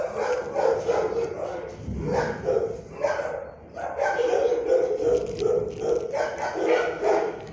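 Dogs barking and yipping over and over in short pitched calls, with a brief lull about three seconds in.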